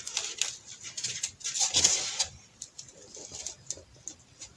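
Hands sliding and pressing a plywood sheet into place on a glued foam panel: light scraping and rubbing with small taps, and a longer scrape about two seconds in.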